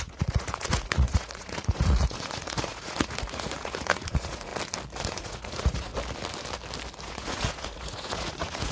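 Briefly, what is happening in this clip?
Plastic mailer bag crinkling and rustling as it is handled and torn open, with many sharp crackles.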